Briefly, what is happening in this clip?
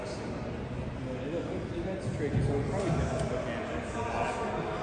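Indistinct voices of several people talking, blurred together and echoing in a large rotunda.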